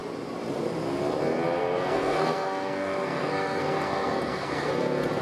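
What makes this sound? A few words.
motorcycle engine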